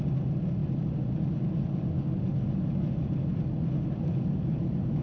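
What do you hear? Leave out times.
Steady cabin drone of a Boeing 747-8 climbing out: its GEnx engines and the airflow over the fuselage, heard from a window seat over the wing as an even low rumble.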